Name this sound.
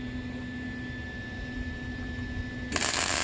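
welder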